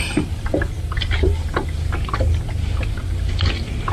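Water lapping against a small fiberglass fishing boat's hull, with scattered light taps and clicks over a low steady rumble.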